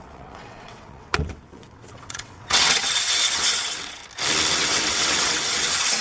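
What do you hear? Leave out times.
Metal clanks of a socket and extension being fitted to a brake caliper mounting bolt.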